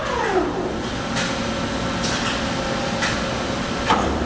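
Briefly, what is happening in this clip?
Toshiba BTD-13 horizontal boring mill spindle running with a steady whine.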